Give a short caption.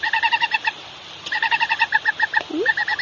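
Young chicken calling while it is stroked: bouts of rapid, evenly repeated chirping trills.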